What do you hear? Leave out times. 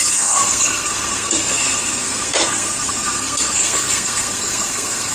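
Metal spatula scraping and knocking against a kadhai as thick potato-and-parwal masala is stirred, over a steady sizzle of the masala frying in oil.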